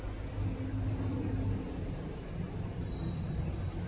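Steady low mechanical hum of a hydraulic CNC turret punch press running without punching, with no strikes.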